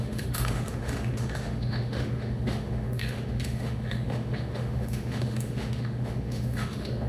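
Tortilla chips crunching and being chewed: many small, crisp crackles at an uneven pace. A steady low hum runs underneath.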